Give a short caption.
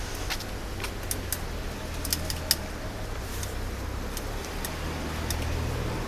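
Steady low rumble of wind and road noise on a moving bicycle, with scattered, irregular sharp clicks and light rattling.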